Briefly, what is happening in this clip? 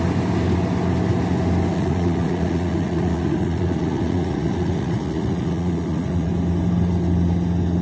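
A Kubota rice combine harvester's diesel engine runs steadily while the machine cuts rice: a constant low hum over broad mechanical noise. It grows gradually fainter as the harvester moves off through the paddy.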